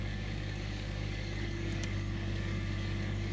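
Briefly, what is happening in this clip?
Massey Ferguson GC1725 compact tractor's diesel engine running steadily at a constant speed.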